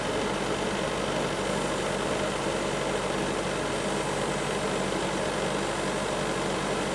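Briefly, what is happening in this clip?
Large bandsaw sawmill running steadily, its power unit giving an even drone with a stack of steady tones, as the band blade cuts lengthwise through a river-recovered sinker cypress log.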